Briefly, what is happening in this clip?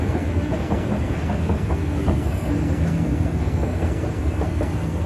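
Outdoor escalator running.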